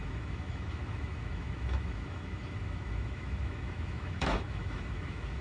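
Gas stove burner on a high flame, a steady low rumble under a pot of stew coming to the boil, with one sharp knock about four seconds in.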